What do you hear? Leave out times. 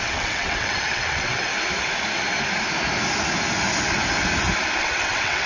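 Steady rumble and hiss of airport ramp noise from parked jets and ground service equipment, with wind gusting on the microphone.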